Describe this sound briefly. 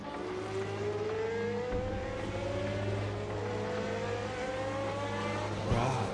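Race car engine accelerating through the gears.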